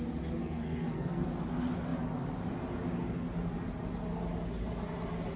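Ferrari SF90 Stradale's twin-turbo V8 running at low revs as the car drives slowly past and away, a steady engine note without revving.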